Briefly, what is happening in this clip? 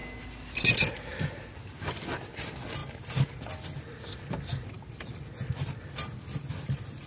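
Hand tools clinking and knocking on metal while the transmission filter is worked loose.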